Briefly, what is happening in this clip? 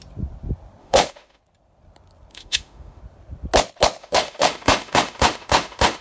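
Polymer80 PF940C-framed semi-automatic pistol being fired.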